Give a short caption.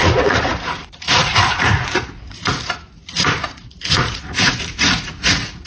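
Kitchen knife chopping against a plastic cutting board, cutting an apple into thin strips.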